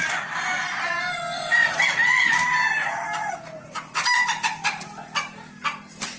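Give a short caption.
Roosters crowing, one long crow after another in about four spells, with some clucking between them.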